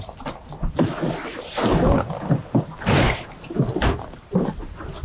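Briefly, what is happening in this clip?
Irregular knocks and thumps from a windsurf foil rig and its mast-mounted camera, mixed with rushing bursts of water spray and wind on the microphone, while the board is jibed.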